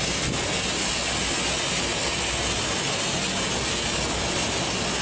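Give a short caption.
Electric angle grinder running steadily, its polishing pad rubbing along the edge of a granite countertop to bring the stone up to a shine.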